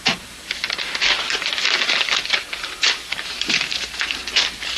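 A paper IOU note being handled, with irregular crinkling and rustling in sharp crackles of uneven loudness.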